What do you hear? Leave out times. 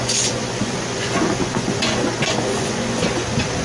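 Hands handling a stiff cardboard box: a run of sharp taps and knocks against the cardboard.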